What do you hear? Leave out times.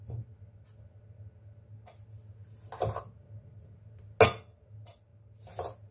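Metal spoon clinking and scraping against a stainless steel pot as cookie dough is scooped out: a handful of separate clinks and scrapes.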